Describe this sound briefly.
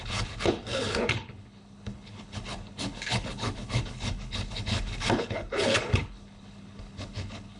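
A large chef's knife sawing through a watermelon on a cutting board: the blade scraping and crunching through rind and flesh, with a few sharp knocks.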